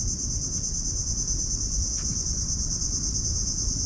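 Steady insect chorus from the surrounding trees: a high, fast-pulsing shrill buzz that does not let up, with a low rumble beneath.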